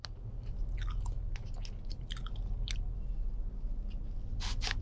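Close-miked eating sounds: scattered wet clicks and smacks of chewing, a few louder near the end, while a plastic fork and spoon cut a syrup-soaked hotcake.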